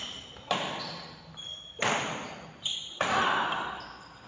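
A badminton doubles rally: rackets strike the shuttlecock hard about four times, roughly one hit every second and a quarter, and each hit echoes through a large hall. Sneakers squeak on the court between the hits.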